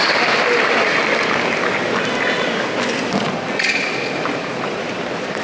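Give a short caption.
Tennis rally on a hard court.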